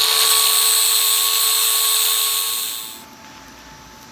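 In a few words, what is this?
power tool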